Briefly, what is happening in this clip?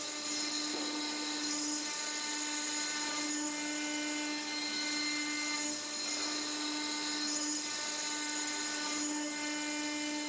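CNC router spindle running at a steady high speed while its small engraving bit cuts marble: a continuous whine with a gritty grinding hiss from the cut.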